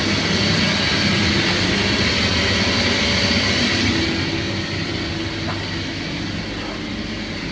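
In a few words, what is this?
ventilation fan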